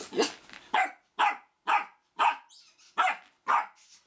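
Samoyed barking at a ginger kitten: a run of about seven sharp barks, roughly two a second, with a short break near the middle.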